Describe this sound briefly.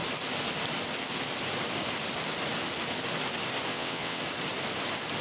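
Heavy rain pouring down in a steady, loud hiss.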